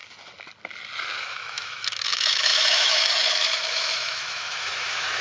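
Okra seeds pouring from a paper packet into the plastic seed hopper of an Earthway-type push planter: a steady stream of small seeds hitting plastic that starts about half a second in, grows louder, and stops abruptly near the end.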